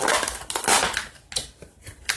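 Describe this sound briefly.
Plastic bag of a soft-plastic swimbait being pulled open and handled, crinkling and crackling in irregular bursts.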